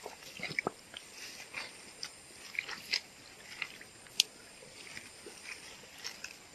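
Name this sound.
clicks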